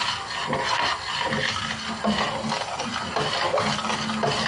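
Stirring a thick cooking cheese mass in a large stainless-steel pot: the utensil scrapes and clicks irregularly against the pot, with the loudest knock about a second in.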